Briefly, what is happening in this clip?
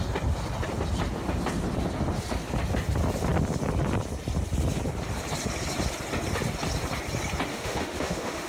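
Passenger carriages of a moving train rolling along, the wheels clicking over the rail joints above a steady low rumble, heard from an open carriage window.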